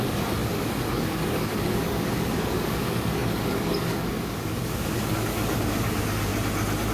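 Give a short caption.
46-year-old Leyland bus diesel engine running steadily under its cowl beside the driver as the bus drives, heard from inside the cabin.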